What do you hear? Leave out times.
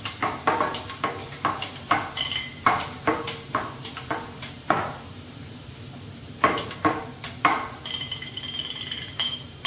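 Bean sprouts and vegetables frying on a hot teppanyaki steel griddle.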